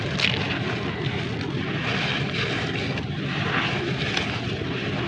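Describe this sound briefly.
Hands crumbling lumps of sand-cement into a shallow mould of water.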